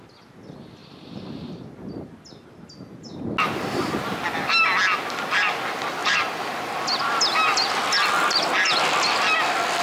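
A flock of geese honking, many overlapping calls at once, starting abruptly about three and a half seconds in. Before that, only faint, high, short bird chirps.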